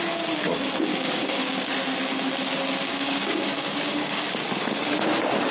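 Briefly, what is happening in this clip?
Stuffed vegetable paratha cooking on a hot iron tawa, giving a faint steady sizzle. A low steady hum runs underneath, with a few light clicks.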